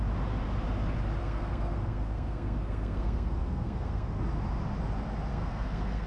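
City street traffic: cars, motor scooters and a bus driving by on the road, a steady rumble without pause.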